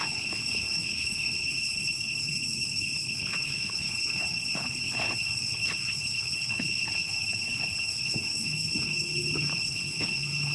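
Steady, high-pitched drone of an insect chorus, with a few faint ticks and rustles scattered through it.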